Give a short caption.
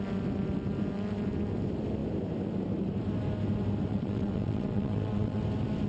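DJI Phantom 2 quadcopter's electric motors and propellers buzzing steadily, heard from its own onboard camera.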